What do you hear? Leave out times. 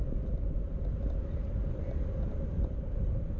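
Steady rush of wind on the microphone while riding a bicycle, with a low hum from the ride.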